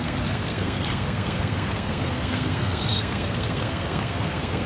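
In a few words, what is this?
bird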